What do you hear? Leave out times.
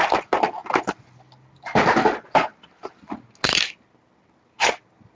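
Plastic shrink-wrap and a cardboard trading-card box being slit with a utility knife and torn open, in irregular sharp crinkles, crackles and rustles.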